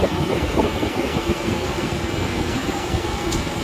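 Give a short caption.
Daikin RKS71HVMG inverter outdoor condensing unit running: a steady mechanical hum from its fan and compressor, with a constant low tone.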